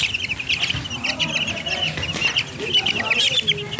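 A flock of month-old chicks peeping, a dense stream of short, high overlapping peeps, with a few lower clucks in the second half.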